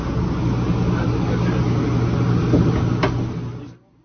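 A steady mechanical hum with a rushing noise, which cuts off suddenly about four seconds in, leaving near silence with a few faint ticks.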